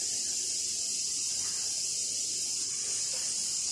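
Steady hiss of chicken curry simmering and sizzling in an uncovered pan.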